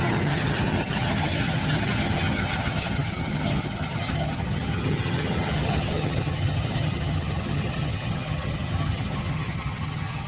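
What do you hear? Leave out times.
Mitsubishi light trucks' diesel engines running under load as the trucks crawl along a muddy dirt track, the engine note held steady.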